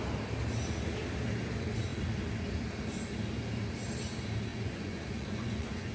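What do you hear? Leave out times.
Tank cars of a freight train rolling steadily past: a constant low rumble of wheels on rail.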